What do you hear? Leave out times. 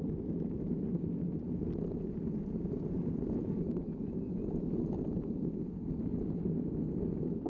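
Steady wind rumble on the microphone of a mountain bike rider's camera while riding, with a few sharp clicks and knocks scattered through it.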